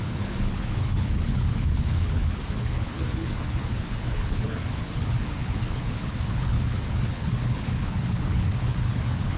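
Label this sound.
insects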